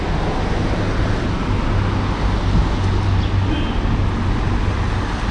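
Steady street noise of cars on a wet road, a tyre-and-engine hiss with a low rumble underneath and no distinct events.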